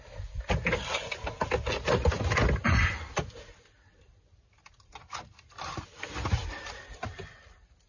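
Close rustling and scraping full of sharp clicks, in two spells with a short quiet gap between them.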